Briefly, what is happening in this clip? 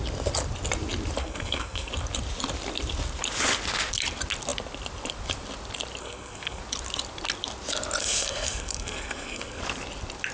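Close-miked eating: chewing and biting raw sweet shrimp and soft rice noodles.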